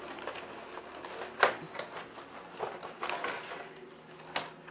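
Plastic and cardboard packaging being handled: a few scattered clicks and crinkles, the sharpest about one and a half seconds in.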